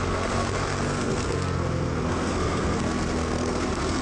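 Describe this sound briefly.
Quarter midget's single-cylinder Briggs & Stratton Animal engine running at racing speed. Its pitch rises and falls continuously as the car is driven around the dirt oval.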